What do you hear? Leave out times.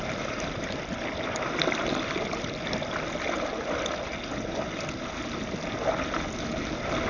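Water rushing past an underwater camera on a pole dragged alongside a moving sailing yacht: a steady churning wash.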